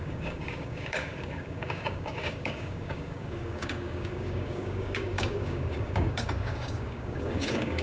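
Espresso machine being handled: metal clicks and knocks from the portafilter and a steel milk jug. From about three and a half seconds in, a steady low hum from the machine running.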